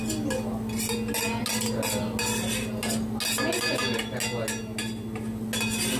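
Metal spoon scraping and clinking against a stainless steel skillet as butter and poppy seed topping is spooned out of it, in irregular clinks and scrapes. A faint steady hum runs underneath.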